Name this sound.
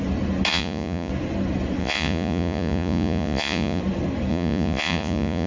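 metronome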